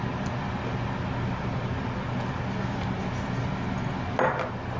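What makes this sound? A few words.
glass jar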